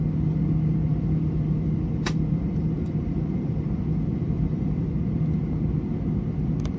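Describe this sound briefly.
Cabin noise of an Airbus A321 taxiing, heard from a window seat beside the wing: the jet engines at taxi idle give a steady low rumble with a constant hum.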